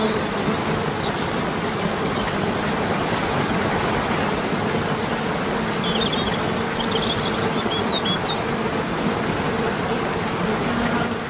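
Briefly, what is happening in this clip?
Waterfall rushing.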